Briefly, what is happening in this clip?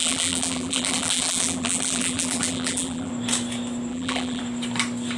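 Crinkling plastic of a small seasoning sachet being torn open and shaken over noodles.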